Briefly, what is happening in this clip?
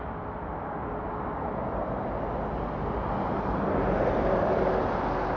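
Motorway traffic passing below: heavy lorries and cars with a steady rush of tyre and engine noise.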